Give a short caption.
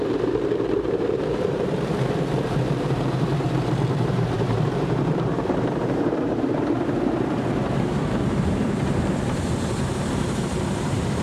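Rotating brushes of an IMO tunnel car wash scrubbing over the car while water sprays on the body, heard from inside the cabin: a loud, steady noise.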